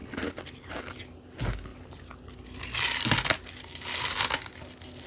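Close-up crunching of refrozen carbonated ice pillow: a few small crackles, then three loud, crisp crunches in the second half.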